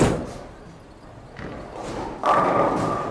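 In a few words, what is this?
bowling ball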